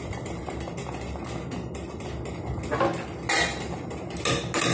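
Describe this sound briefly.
Metal utensils clinking and knocking against a stainless steel cooking pot in scattered, irregular strikes.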